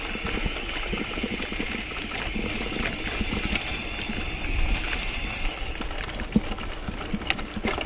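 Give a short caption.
Mountain bike ridden along a rough dirt singletrack: tyres crunching over the ground and a dense, irregular rattle from the frame and chain over bumps.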